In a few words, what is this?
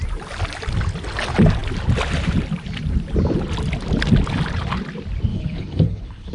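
kayak paddle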